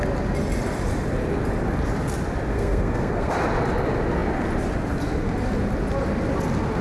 Verona Porta Nova. Railway station. Anonsment about trains delay